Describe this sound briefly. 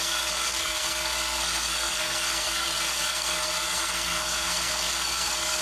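Van Norman 777 boring bar running steadily, a whine with several held tones over a hiss. Its cutter is spinning inside an engine cylinder and taking metal off the wall, boring it 0.040 in oversize.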